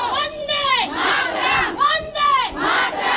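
Crowd of women protesters shouting slogans in unison: a short chanted phrase repeated over and over in a steady rhythm, about two shouts a second.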